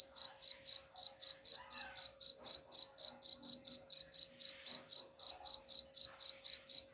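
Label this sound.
cricket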